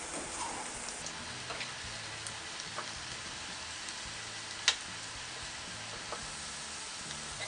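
Onion pakodas deep-frying in hot oil in a kadai, a steady sizzle, while a perforated slotted spoon stirs them, with a few sharp clicks of the spoon against the pan.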